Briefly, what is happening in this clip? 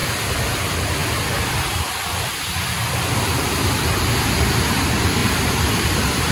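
Mark VII SoftTouch XT in-bay automatic car wash running: spinning soft-touch brushes scrubbing the car under spraying water, a steady rushing noise with a low machine hum.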